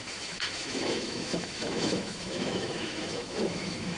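Steady background hiss with one sharp click about half a second in, followed by faint scattered knocks and rustles.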